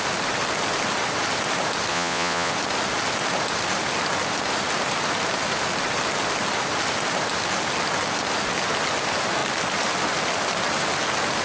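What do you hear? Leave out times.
Steady rain falling, an even, unbroken sound of many drops with no thunder.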